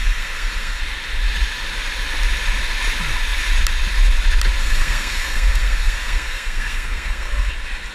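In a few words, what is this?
rapids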